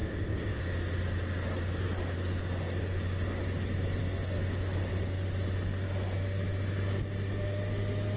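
Motorcycle engine running steadily under way, with wind and road noise on the rider's microphone. The engine note steps up slightly after a brief dip about seven seconds in.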